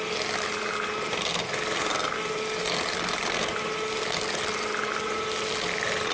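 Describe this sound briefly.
Electric hand mixer running steadily as its beaters whip thick cake batter in a bowl, with frequent light clicks of the beaters against the bowl.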